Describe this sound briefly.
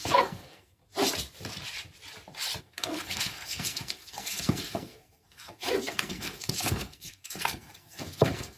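Maltese puppies scrabbling about in a cardboard box, claws scratching and scuffing the cardboard in long scratchy spells.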